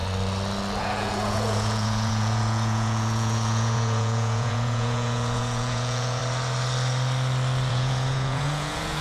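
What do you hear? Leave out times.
Pro stock diesel pickup truck engine under a pulling run.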